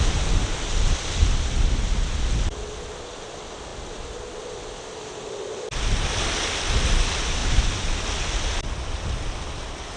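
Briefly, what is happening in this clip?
Wind blowing, with gusts buffeting the microphone.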